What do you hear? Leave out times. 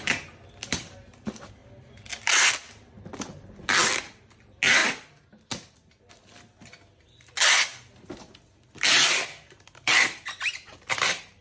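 Clear packing tape being pulled off a handheld tape gun in a long series of short rasping strips and pressed onto a cardboard box.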